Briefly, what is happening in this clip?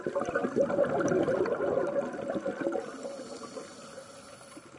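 Heard underwater: a scuba diver's breathing.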